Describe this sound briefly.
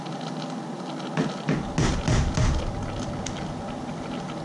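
Food being chopped on a cutting board: irregular runs of sharp knocks with dull thuds, a few strokes at a time with pauses between. A steady hum runs underneath.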